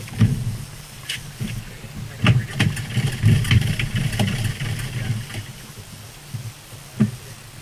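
Small outboard motor running steadily at low speed, with several sharp knocks and thumps on top. The loudest knock comes about half a second in, a cluster follows from about two and a half to four seconds in, and a last one comes near the end.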